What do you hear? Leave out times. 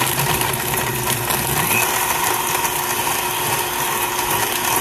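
Blendtec Total Blender running steadily on its smoothie program, its motor and blades blending a thick shake with ice.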